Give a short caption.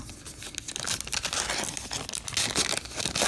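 A Topps Heritage Minor League baseball card pack being torn open by hand, its wrapper crinkling.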